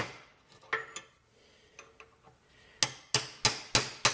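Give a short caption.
Hammer blows on a cold chisel cutting old, hard, brittle babbitt out of a steam engine's cast-iron main bearing housing.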